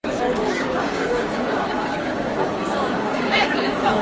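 Crowd chatter: many people talking at once, no single voice standing out, cutting in a fraction of a second in, with one higher voice rising above the babble near the end.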